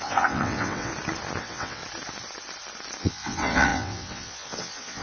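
Chopped onions, garlic and ginger frying in hot oil in a pan: a steady sizzle, with a single light knock about three seconds in.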